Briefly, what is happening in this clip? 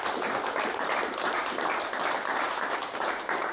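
Small audience applauding.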